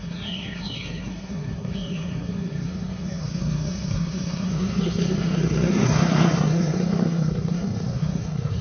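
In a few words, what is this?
vehicle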